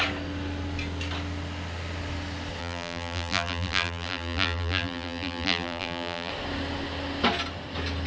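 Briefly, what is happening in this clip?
Yanmar VIO50-U mini excavator's diesel engine running steadily while the boom and upper structure are worked.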